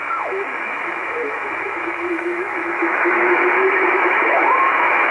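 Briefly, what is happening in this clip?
Shortwave communications receiver in single sideband around 6.93 MHz, in the pirate-radio segment: a whistling tone over steady hiss.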